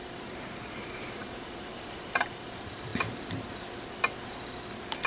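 Small metal torch tips and the micro torch being handled in the hand, giving a handful of faint, scattered clicks and light clinks.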